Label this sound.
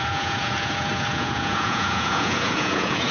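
train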